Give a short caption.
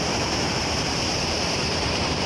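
Spring water flowing fast and shallow over rocks: a steady, even rush of water.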